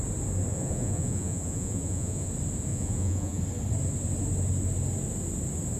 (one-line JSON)
{"title": "Santa Isabel, Carepa, Antioquia, Colombia - Tilapias restaurant", "date": "2014-12-12 22:08:00", "description": "Night wild sounds in a restaurant outside Carepa\nZoom H2n XY", "latitude": "7.74", "longitude": "-76.66", "altitude": "33", "timezone": "America/Bogota"}